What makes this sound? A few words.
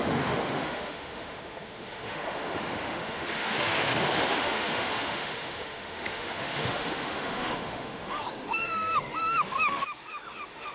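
ocean waves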